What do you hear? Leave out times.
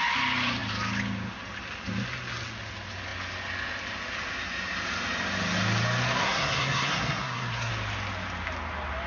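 Car engine revved hard and held at high revs, falling off and climbing again several times, with the tyres squealing as the car slides through tight turns on asphalt.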